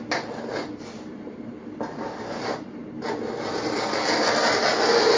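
Caliper tip dragged along the surface of a luxury vinyl tile plank to scratch a score line at the inlay width. Several short scraping strokes come first, then a longer, louder scrape in the second half.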